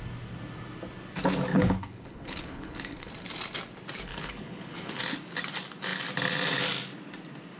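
Small hard plastic-and-metal clicks and rattles of an enclosure and loose screws being handled, with a cluster of clacks about two seconds in. A clear plastic bag of small screws crinkles briefly late on.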